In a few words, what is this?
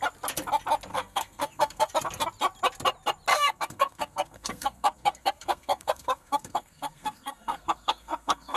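chicken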